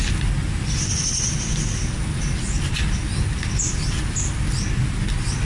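Gloved hands pulling apart dry hibiscus roots and loose soil, with a couple of soft crackles, over a low rumble. Small birds chirp faintly in the background: one high held note about half a second in, then a few short chirps.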